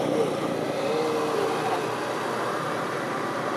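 Steady outdoor background noise with no clear source, with two faint, brief high calls about half a second and a second in.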